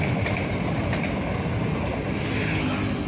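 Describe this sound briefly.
Passenger train passing at speed.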